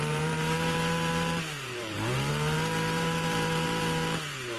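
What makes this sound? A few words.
brush cutter engine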